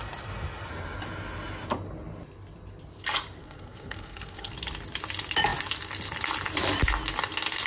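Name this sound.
frying oil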